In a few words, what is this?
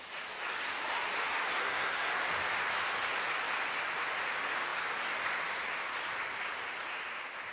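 audience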